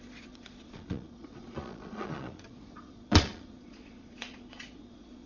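Kitchen handling noises over a steady low hum: a few soft knocks and a rustle, then one sharp knock about three seconds in as a bottle is fetched from an upper cupboard, and two light clicks a second later.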